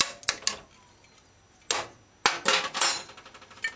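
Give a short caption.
Aluminium pressure cooker pot and lid clanking as they are handled.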